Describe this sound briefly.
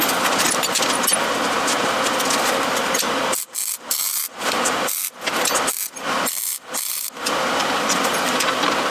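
Small steel parts clinking and rattling against a square steel tube as a quick-release bar clamp is worked and chain sprockets on bolts are handled, with many sharp ticks over a steady hum.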